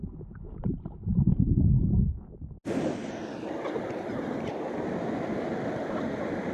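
Muffled sound of a camera held underwater, a low churning with a few knocks. A little over two and a half seconds in it cuts abruptly to the loud, steady rush of a waterfall pouring into a rock pool.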